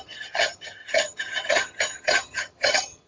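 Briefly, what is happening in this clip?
A metal nut being turned by hand down a threaded steel rod set in a metal pan.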